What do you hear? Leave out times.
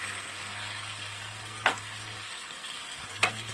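Cubed pumpkin sizzling in oil in a wok.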